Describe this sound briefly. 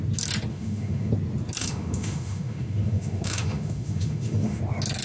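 Ratchet wrench on the crankshaft bolt of a Gen 2 Coyote V8, turning the engine over by hand.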